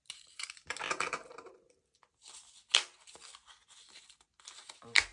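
Packaging being torn open and crinkled while a photocard parcel is unwrapped, with sharp snaps about three seconds in and near the end, the last with a dull thump.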